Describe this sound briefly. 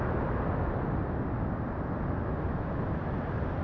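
Large waterfall with a steady rushing roar of falling water.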